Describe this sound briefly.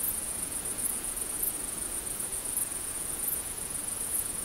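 Insects, crickets by the sound, chirping.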